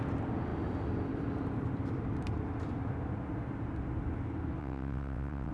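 Steady low rumble heard from inside a jet's intake duct, with a faint steady hum through most of it and a few light clicks.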